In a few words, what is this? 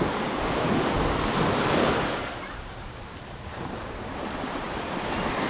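ocean waves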